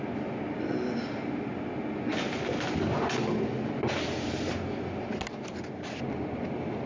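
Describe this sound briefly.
Camera handling noise as the recording device is adjusted up close: rustling and scraping with several knocks.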